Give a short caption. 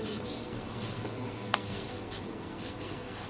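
A pen writing on folded paper, the tip scratching softly across the sheet, with a couple of faint clicks, over a low steady hum.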